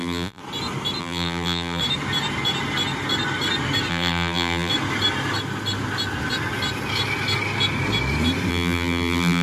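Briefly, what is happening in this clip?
Diesel engines of Kubota DC-70 Plus crawler combine harvesters running under load as the machines work through deep mud.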